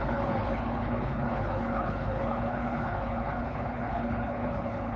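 Belarus MTZ tractor's diesel engine running steadily under load as its rear blade drags through wet mud, a continuous rumble with a steady whine held above it.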